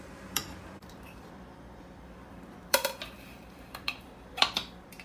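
A few sharp clatters and clinks of kitchen dishes and a round metal cake tray being handled, with a cluster of the loudest knocks about two and a half seconds in and a few more near the end.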